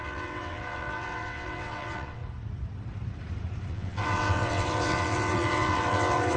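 A loud, steady horn-like chord of several held tones sounds twice, each for about three seconds. A low rumble runs underneath and carries on alone in the pause between the two blasts.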